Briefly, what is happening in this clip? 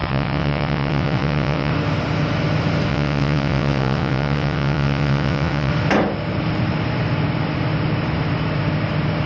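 Link-Belt 330LX excavator's Isuzu six-cylinder turbo diesel running steadily with a constant low hum.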